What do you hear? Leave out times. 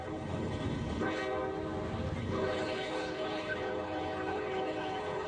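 CSX freight train rolling past, its cars giving a steady rumble and wheel clatter, while the locomotive's air horn sounds a series of blasts, mostly long with a couple of short ones, for grade crossings ahead.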